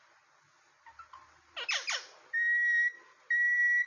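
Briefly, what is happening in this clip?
Alexandrine parakeet giving two short runs of quick falling calls.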